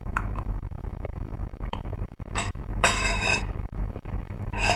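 Metal spoon clinking and scraping on a plate while eating: a few faint, separate clinks, and a louder scrape about three seconds in and another just before the end.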